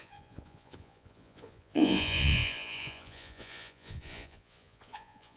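Handling noise as a heavy swivel stool on a pointed foot is shifted and levelled by hand. One loud, rough rush comes about one and a half seconds in and lasts about a second, with faint knocks and rustles before and after.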